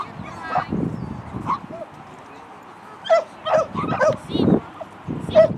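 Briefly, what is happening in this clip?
Shetland sheepdog barking over and over in short, high yips, in quick runs with a few brief lulls.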